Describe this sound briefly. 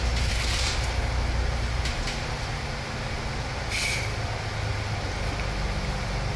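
Alexander Dennis Enviro500 double-decker bus's engine and drivetrain running while it drives, heard from inside the upper deck.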